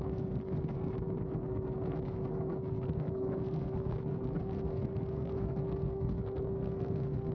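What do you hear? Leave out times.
Motorcycle engine running at steady freeway cruising speed, with wind and road rush over the microphone. The engine holds one steady pitch that creeps up slightly.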